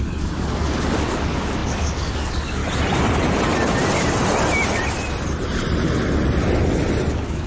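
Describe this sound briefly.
Outdoor nature ambience.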